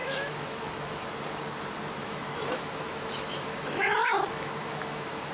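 A cat gives one short, loud call, about half a second long, about three and a half seconds in. Its pitch rises and then falls, the kind of meow a cat makes while watching birds through a window. A couple of faint short chirps come earlier.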